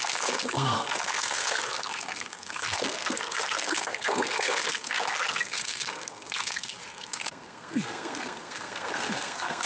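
Water splashing and sloshing in shallow water, with many irregular sharp splashes. It drops suddenly quieter about seven seconds in, and lighter splashing goes on.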